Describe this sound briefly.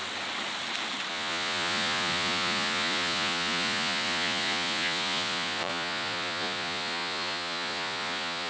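Steady rush of water noise throughout, with a few small clicks and knocks of utensils.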